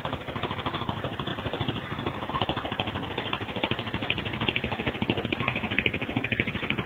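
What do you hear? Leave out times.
Diesel engine of a KATO tracked excavator running steadily under load as the machine is worked onto a barge.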